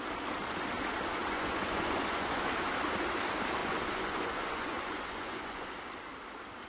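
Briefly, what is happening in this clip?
Rushing water of a waterfall spilling into a pool, a steady splash that swells in and slowly fades.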